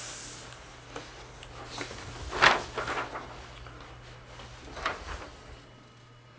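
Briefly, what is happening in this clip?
A sheet of paper and a pen handled on a table.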